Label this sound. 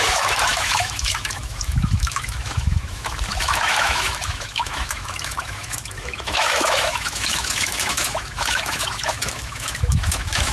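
water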